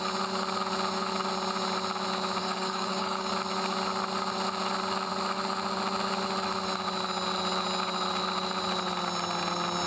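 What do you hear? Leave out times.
DJI F450 quadcopter's electric motors and propellers whining steadily in flight, heard up close from a camera on the frame.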